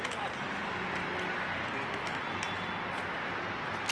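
Steady low street and traffic hum with a few light clicks and faint muffled voices.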